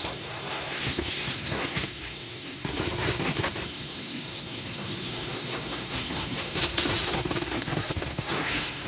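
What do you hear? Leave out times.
Compressed-air blow gun blasting dust out of an air compressor cabinet: a loud hiss in repeated bursts that swell and ease, over a steady low machine hum.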